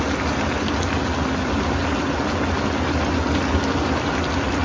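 Sliced mushrooms and vegetables sizzling steadily in a hot wok, over a steady low hum.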